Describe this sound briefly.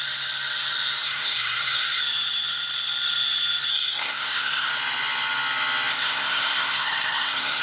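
Benchtop bandsaw running steadily, its blade cutting slowly along a curved line through a thick block of dense oak.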